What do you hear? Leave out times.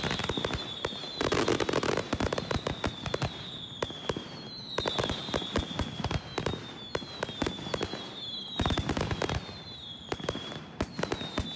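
Aerial fireworks display.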